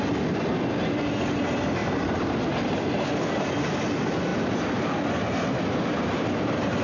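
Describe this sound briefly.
Double-stack intermodal well cars of a freight train rolling past, their steel wheels running on the rails in a loud, steady rush.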